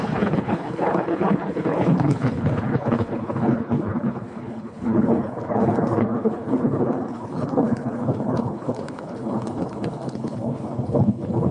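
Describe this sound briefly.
Thunder from a close lightning strike, a few hundred metres away.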